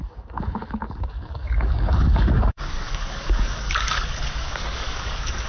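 Wind buffeting the microphone: a low, irregular, gusting rumble that cuts off abruptly a little under two and a half seconds in, then resumes.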